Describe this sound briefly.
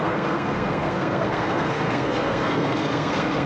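Airbus Beluga XL's two Rolls-Royce Trent 700 turbofan engines heard during a low flypast: a loud, steady jet rush.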